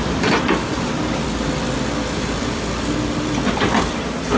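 Hydraulic excavator running steadily as its bucket digs and scrapes through soil and roots, with short knocks and clanks from the bucket about half a second in and again near the end.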